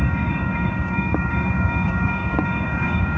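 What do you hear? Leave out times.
Freight train rumbling as it rolls away from a level crossing, its sound easing slightly, while the crossing's warning bell rings steadily over it.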